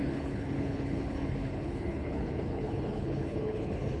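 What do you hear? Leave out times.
Passenger lift starting up and ascending: a click.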